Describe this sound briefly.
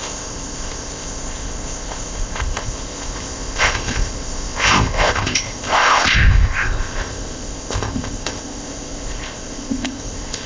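Suspended cantilever patio umbrella being folded down.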